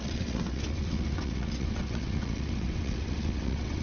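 Light aircraft's piston engine running steadily, a loud low drone heard from inside the cabin, with rushing noise over it.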